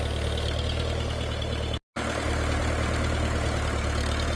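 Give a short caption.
International B275 tractor's four-cylinder diesel engine idling steadily.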